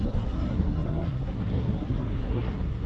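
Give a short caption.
Wind rushing and buffeting over the microphone of a moving motorcycle, steady and loud throughout.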